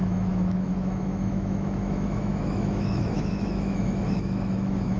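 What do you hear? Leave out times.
Polaris RZR 900 side-by-side's parallel-twin engine running at a steady cruising speed on a flat trail.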